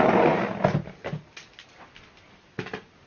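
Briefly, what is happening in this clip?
Cardboard printer box being handled and opened: knocks, scrapes and rustles as the tape is cut and the box is moved.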